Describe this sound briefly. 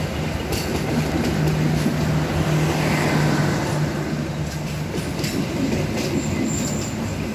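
Passenger train passing close by.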